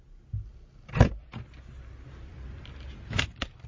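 Camera being handled and moved: a few sharp knocks and bumps, the loudest about a second in and a close pair near the end, with rubbing noises over a steady low rumble.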